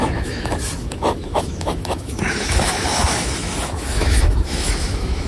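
Sailor Fude De Mannen bent-nib fountain pen scratching faintly across sketchbook paper in short strokes as it draws.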